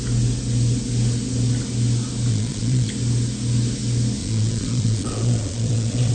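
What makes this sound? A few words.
appliance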